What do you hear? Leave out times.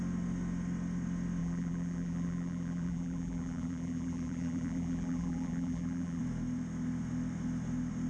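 Can-Am Commander 800 side-by-side's V-twin engine running steadily as it drives along the road, heard from inside the open cab.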